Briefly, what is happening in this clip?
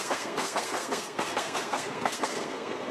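Chichibu Railway freight train of the Deki 507 electric locomotive and twenty Woki limestone hopper wagons passing close by. A heavy low rumble comes first.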